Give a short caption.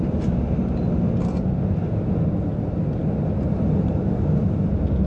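Steady road and engine noise inside a bus cruising at highway speed, with a few faint clicks.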